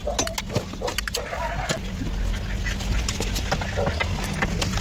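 Scattered clicks, knocks and clinks of hand tools and plastic trim as a car's dashboard is taken apart, over a steady low background hum.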